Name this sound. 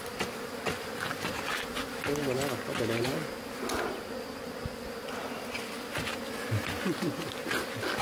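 bees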